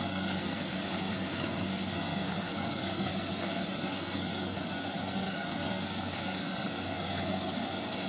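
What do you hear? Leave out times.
Kubota DC105X rice combine harvester running steadily as it cuts and threshes rice, its diesel engine and threshing machinery making a continuous drone with a low hum.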